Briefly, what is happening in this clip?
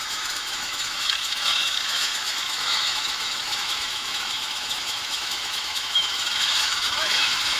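Trail bike ride heard through an action camera: a steady hiss of engine and wind noise with scattered knocks and rattles from the rough track.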